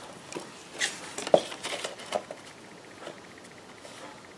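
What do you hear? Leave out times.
Hands handling cardstock and twine on a craft mat: scattered light rustles and taps of paper and string.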